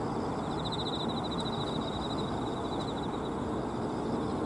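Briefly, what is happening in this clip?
Steady distant traffic noise from the road and Astram Line bridges across the river, with a high thin trilling that comes and goes.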